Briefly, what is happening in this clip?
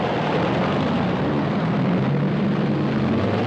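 Steady, dense roar of car engines and traffic.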